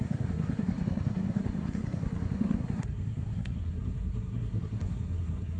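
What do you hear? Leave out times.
Polaris RZR side-by-side engine running at low speed while crawling a rocky trail.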